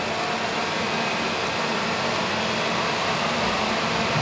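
Several gas chainsaws running together in a steady, loud drone over the noise of a crowd.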